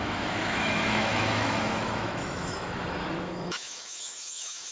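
A dense rumbling noise with a steady low hum slowly builds in level, then cuts off abruptly near the end into a harsh high hiss.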